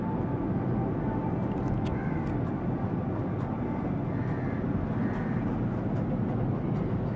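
Steady low rushing outdoor noise, with a few faint short bird calls now and then.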